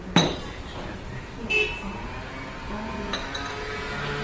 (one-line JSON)
{"title": "cologne, ubierring, cafe bude - cologne, south, ubierring, caffe bar", "date": "2008-05-25 15:40:00", "description": "soundmap: cologne, / nrw\nindoor atmo - cafe bude - mittags\nproject: social ambiences/ listen to the people - in & outdoor nearfield recording", "latitude": "50.92", "longitude": "6.96", "altitude": "54", "timezone": "Europe/Berlin"}